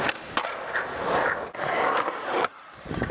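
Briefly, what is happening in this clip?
Skateboard wheels rolling on concrete, with sharp clacks of the board striking the ground.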